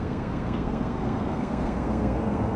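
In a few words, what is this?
traffic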